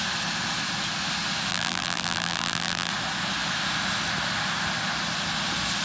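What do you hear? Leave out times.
John Deere combine harvesting dry soybeans with an old John Deere 8440 four-wheel-drive tractor and grain cart running alongside it as it unloads on the go; their diesel engines and the threshing machinery make a steady drone.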